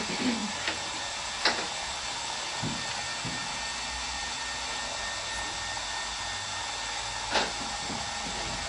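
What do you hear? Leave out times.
A few soft taps and short scrapes of a brush and a small wooden tool pressed and rubbed over a paper collage piece to squeeze out the excess glue, over quiet room tone with a faint steady hum.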